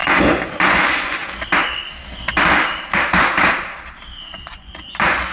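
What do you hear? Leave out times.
Fireworks going off: a few single loud bangs.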